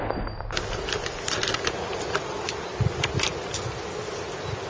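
A bang fades out at the start. Then there is faint outdoor ambience: a thin, steady insect buzz with many small, sharp clicks scattered through the first few seconds.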